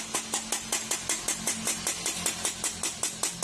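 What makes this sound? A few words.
wire brush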